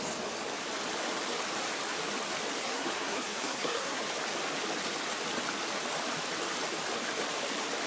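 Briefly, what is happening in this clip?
Small rocky creek running, a steady rushing of water.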